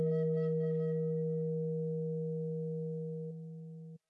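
A bronze gamelan instrument ringing out after the closing stroke of a piece in pelog barang: a steady low, pure-sounding tone with a higher overtone, slowly fading.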